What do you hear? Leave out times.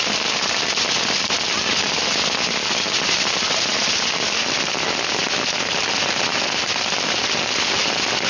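Steady rain falling on a paved floor and potted plants, an even hiss.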